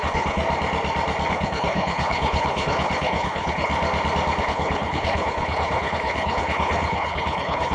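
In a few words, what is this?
tractor engine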